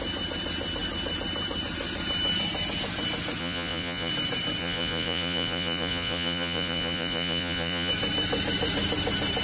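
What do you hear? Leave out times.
Baumatic washer-dryer running with a steady motor whine, building towards a spin with a heavy load of towels and rags in the drum.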